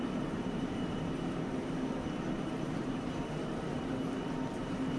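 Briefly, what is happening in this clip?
Steady drone of Kagoshima City tram car 9502 standing at the stop with its rooftop equipment running, a low hum holding an even level.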